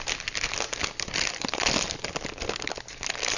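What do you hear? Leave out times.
Clear plastic bags and cellophane wrapping crinkling and rustling as bagged miniature figures and packs of cards are unpacked by hand.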